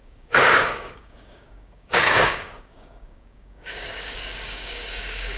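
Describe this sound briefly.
A woman's breathing exercise for singers.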